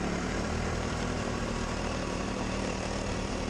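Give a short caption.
Irbis Dingo T150 snowmobile engine running steadily while riding through snow, its pitch shifting now and then with the throttle, and a little louder late on.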